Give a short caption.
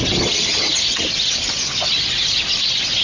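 Dense, continuous chorus of birds chirping.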